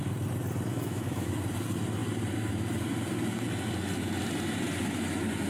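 Kubota DC-70 Plus combine harvester's diesel engine running steadily as the machine cuts and threshes rice, with the even rush of the threshing drum and straw being blown out.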